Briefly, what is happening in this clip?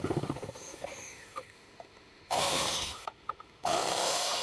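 Corded electric screwdriver whirring in repeated short bursts as it backs out the screws holding the lens of an LED street light.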